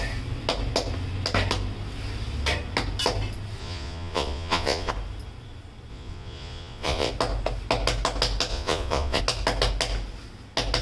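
Hands patting sorghum dough flat to shape jonna rotti: a run of quick, uneven slaps, sparser for a moment in the middle and then coming faster from about seven seconds in.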